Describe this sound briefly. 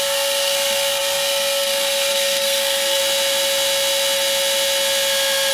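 Align T-Rex 450 electric RC helicopter in flight, heard from a camera mounted on the airframe: a loud, steady, high whine from its brushless motor and drive gears spinning the rotor.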